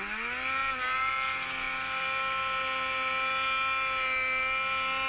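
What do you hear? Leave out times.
Ski-Doo Gen 4 850 two-stroke twin snowmobile engine with an RK Tek big-bore kit, pulling hard through deep powder.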